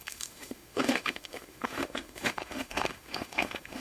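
Close-miked ASMR eating: crunchy bites and chewing of crisp food, in irregular crunches about every half second, the loudest about a second in.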